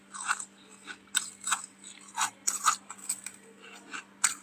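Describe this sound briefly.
A spoon scraping and scooping thick freezer frost: a run of short, crisp crunches.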